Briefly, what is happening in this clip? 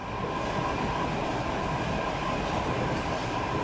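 Inside a C751B metro train car under way: a steady rumble of wheels and running gear.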